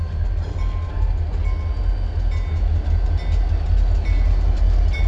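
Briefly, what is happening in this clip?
Freight train of covered hopper cars rolling past, steel wheels rumbling on the rails.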